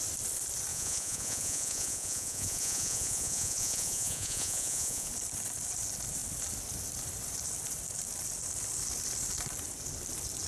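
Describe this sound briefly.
Bicycle tyres rolling and crackling over a gravel road, with wind buffeting the microphone.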